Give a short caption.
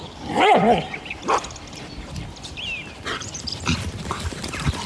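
Dogs at rough-and-tumble play, giving short barks and yelps in scattered bursts.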